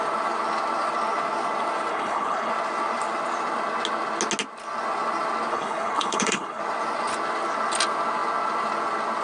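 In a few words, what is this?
carving gouge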